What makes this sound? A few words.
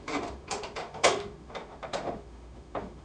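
spanner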